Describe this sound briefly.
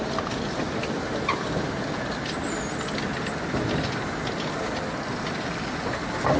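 A train of locomotives rolling slowly along the track during shunting.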